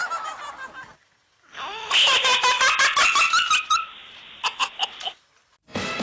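A young child laughing in a quick run of high giggles for about two seconds, starting about two seconds in, followed by a few short sharp sounds.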